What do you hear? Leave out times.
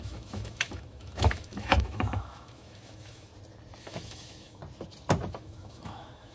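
Ratchet and socket working a stuck fastener on a car battery's mounting: irregular metallic clicks, knocks and scrapes.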